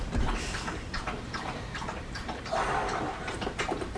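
Two soft thumps near the start, then faint, irregular ticking and clicking over a low room hiss.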